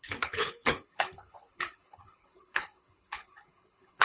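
Irregular sharp clicks and light knocks of small hard objects being handled while a Sherlock pipe bowl is loaded, about nine in all, close together in the first second and thinning out toward the end.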